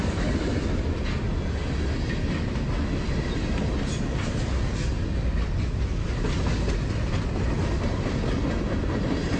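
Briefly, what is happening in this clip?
Freight train tank cars and covered hopper cars rolling past close by: a loud, steady rumble of steel wheels on rail, with scattered clicks from the wheels and couplers.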